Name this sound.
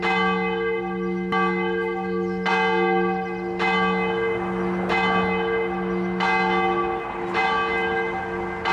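church bell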